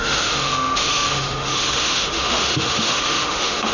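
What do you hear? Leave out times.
Tram running slowly on street track, heard from inside at the driver's cab.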